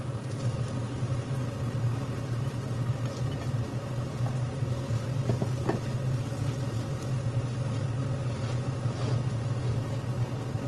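Dried anchovies and petai beans frying in sambal in a non-stick pan, sizzling as a spatula stirs and scrapes them, over a steady low hum.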